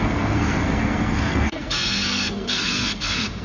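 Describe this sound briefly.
Steady hum of a garment factory workroom full of running sewing machines.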